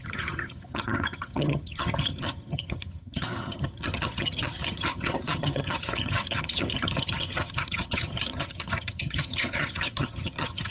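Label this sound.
chewing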